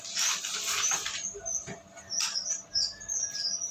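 A toddler's squeaky sandals chirping with her steps, short high squeaks about three a second. Before them, in the first second and a half, there is a rustling noise, and a faint steady hum runs underneath.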